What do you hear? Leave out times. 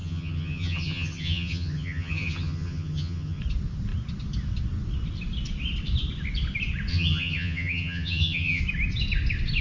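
Small birds chirping and singing in many short calls over a steady low rumble.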